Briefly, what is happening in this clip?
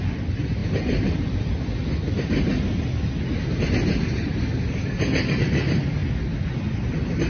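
Double-stack intermodal well cars of a freight train rolling past.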